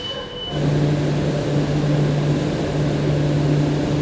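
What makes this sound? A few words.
machine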